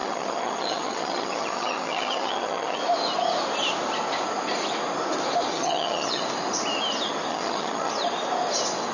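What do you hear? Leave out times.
Riverside ambience: a steady background hiss with scattered short bird chirps and a constant high-pitched insect drone.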